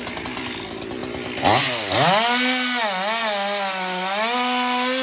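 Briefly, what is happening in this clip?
Two-stroke chainsaw at full throttle cutting through a large felled tree trunk, its pitch sagging and recovering as the chain bites into the wood.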